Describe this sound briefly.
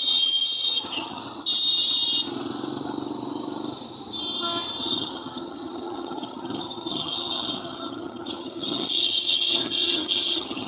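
Busy road traffic of motorcycles, auto-rickshaws and trucks running past.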